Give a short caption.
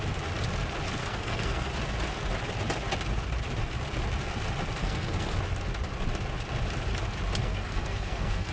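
Heavy rain beating on a car's roof and windshield, heard from inside the car.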